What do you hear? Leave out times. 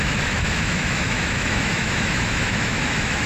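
Afqa waterfall, a large cascade pouring from under a stone arch into its plunge pool, making a steady, even rush of falling water.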